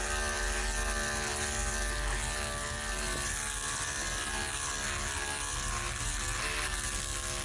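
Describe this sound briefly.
Electric dog-grooming clippers with a #40 blade running steadily, their hum wavering slightly in pitch as the blade is pushed through a thick felted mat of hair. The mat is very thick, so the clippers break through it only slowly.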